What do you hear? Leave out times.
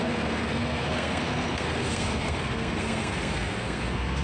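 Street traffic noise: a heavy vehicle's engine running close by.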